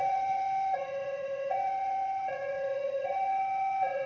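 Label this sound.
crossing alarm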